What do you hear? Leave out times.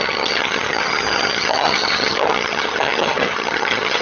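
Radish stew boiling steadily in a stainless-steel pot on an induction cooktop.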